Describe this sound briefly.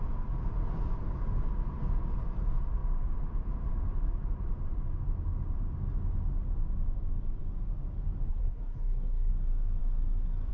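Steady low rumble of a car driving on a paved road: engine and tyre noise, with a faint steady whine running through it.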